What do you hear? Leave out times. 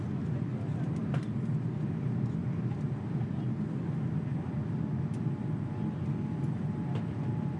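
Cabin noise of a jet airliner on its landing descent, heard inside the cabin: a steady low roar of engines and airflow, with a few faint clicks.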